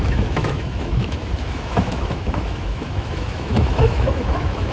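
Outdoor water ambience: a steady hiss with a low rumble, broken by scattered faint knocks and splashes of canoe polo kayaks and paddles on the water.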